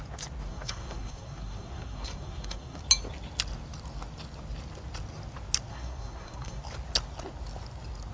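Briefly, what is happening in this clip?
Close-up mouth sounds of a person chewing and biting into food, the spicy stir-fried frog and raw vegetables of a mukbang meal. Soft wet chewing is broken by many short sharp crunches and clicks.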